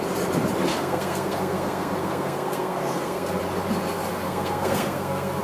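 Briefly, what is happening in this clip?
Fishing boat's engine running steadily under way, a constant low drone heard from inside the wheelhouse, with a few faint knocks.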